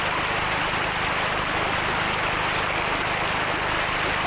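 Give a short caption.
Shallow river water running steadily, an even rushing hiss with no break.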